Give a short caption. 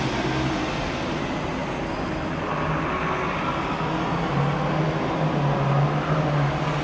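Steady road traffic.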